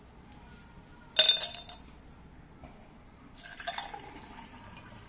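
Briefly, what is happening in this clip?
Water poured into a drinking glass with a black Sulemani hakik (agate) stone at its bottom, with a few sharp clinks of stone on glass and small drips.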